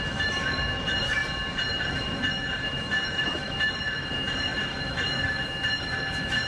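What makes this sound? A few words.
locomotive bell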